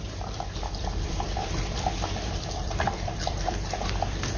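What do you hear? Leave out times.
Chocolate Labrador eating soft ground-meat food from a stainless steel bowl.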